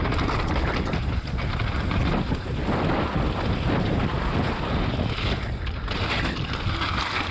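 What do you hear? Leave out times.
Mountain bike descending a rough gravel and dirt trail at speed: wind rushing over the camera microphone, with tyres crunching over loose stones and a constant rattle and clatter from the bike over bumps.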